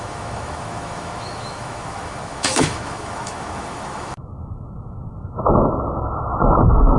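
An arrow with a hunting broadhead leaves the bow with a faint snap and strikes a pumpkin with a sharp crack about two and a half seconds in. Later come two duller, deeper thuds; the second is longer and as loud as the hit.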